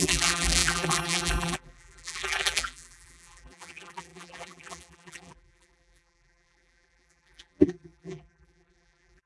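A brass wire brush scrubs rust off a rusty steel hammer head with a dense scratching that stops suddenly about one and a half seconds in. Then water sloshes and splashes as a hand stirs an electrolysis tub, and near the end come two sharp knocks, the first the loudest, as a wooden slat is set down across the tub's rim.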